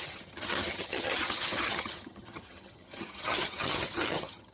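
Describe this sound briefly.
Plastic cling-film wrapping being pulled off a cardboard parcel by hand, crinkling and rustling in irregular bursts.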